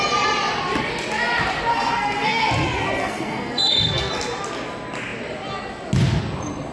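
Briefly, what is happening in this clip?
Echoing gym sound of volleyball players and spectators calling out, with a couple of dull ball thumps on the hardwood.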